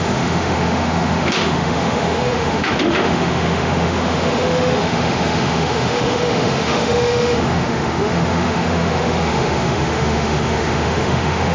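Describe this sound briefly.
Komatsu SAA6D102E-2 turbo diesel engine of a Komatsu PC200LC-7 excavator running steadily, with a few sharp metallic knocks scattered through.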